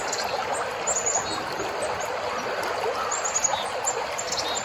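River water running steadily over a shallow riffle, with two short clusters of faint high bird chirps, about a second in and again about three and a half seconds in.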